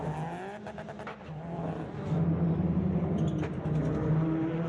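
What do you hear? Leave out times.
Rally car engines revving hard as several cars pass one after another, the pitch rising and falling through gear changes.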